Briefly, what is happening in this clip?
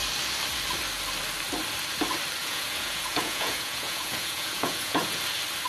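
Masala with makhana, cashews and peas sizzling in a non-stick pan while it is stirred with a wooden spatula, a steady frying hiss. The spatula knocks lightly against the pan a few times.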